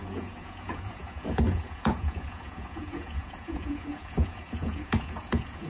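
A sharp knock about one and a half seconds in, followed by a plastic rice paddle tapping and scraping against a plastic container as cooked rice is mixed, in short irregular knocks.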